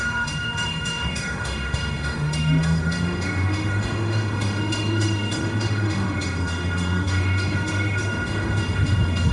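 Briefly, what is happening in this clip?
A train running, with a steady high whine over a low rumble.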